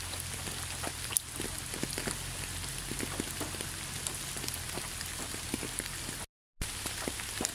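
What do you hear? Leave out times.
Steady rain falling on a wet asphalt road strewn with fallen leaves.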